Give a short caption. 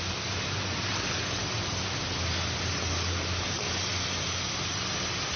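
Green chilli and potato pieces sizzling in hot oil in a pan, a steady hiss, with a steady low hum underneath.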